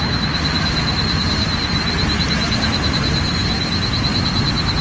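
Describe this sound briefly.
Steady outdoor background noise, mostly a low rumble, with a thin, continuous high-pitched tone running through it.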